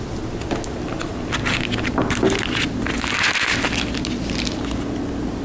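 White packing wrapping crinkling as it is handled: a run of rustles starting about one and a half seconds in, loudest around three and a half seconds, then fading out.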